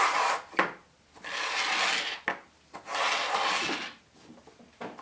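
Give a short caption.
Plastic cups being slid across a hard tabletop as they are shuffled, scraping on the surface.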